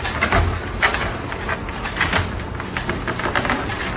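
Scattered light clicks and rustles from a dog shifting and lying down in a wire crate.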